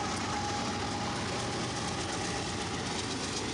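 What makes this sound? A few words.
freight train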